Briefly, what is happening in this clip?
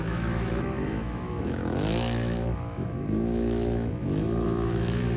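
Mud truck engine revving hard, its pitch swinging up and down several times.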